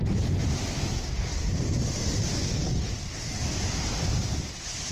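Wind buffeting a phone's microphone: an uneven low rumble that swells and eases in gusts.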